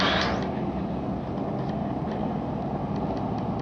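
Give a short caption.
Road traffic noise from a city avenue.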